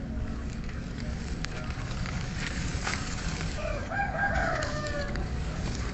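A rooster crowing once, faintly, about four seconds in, over a low steady background hiss with a few light clicks.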